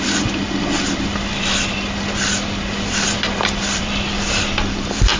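FURminator deshedding brush drawn in repeated strokes through a cat's thick coat, a soft rasp about every two-thirds of a second, pulling out loose undercoat. A few light clicks follow, then a single sharp knock near the end, the loudest sound.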